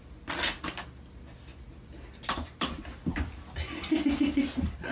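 Plastic pet-door flap knocking and clattering as a dog pushes through it, several separate knocks, with a short run of quick pulses about four seconds in.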